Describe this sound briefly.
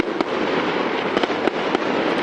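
Aerial fireworks bursting.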